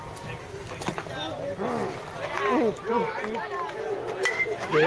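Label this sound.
baseball bat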